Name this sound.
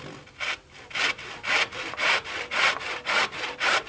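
hand saw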